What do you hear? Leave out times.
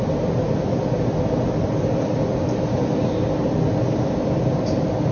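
Interior noise of an Alstom Metropolis C751C metro train drawing up to the platform with its doors closed: a steady hum and rumble with a couple of faint ticks.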